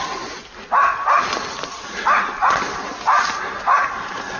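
Hunting laika barking repeatedly, a run of sharp barks about one every half second starting about a second in, typical of a laika baying at game it has found.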